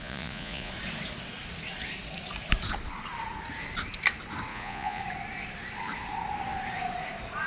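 Bornean orangutan licking melting frozen yogurt from his fingers and lips, with a few wet smacks and clicks about two and a half to four and a half seconds in.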